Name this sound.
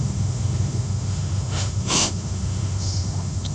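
insects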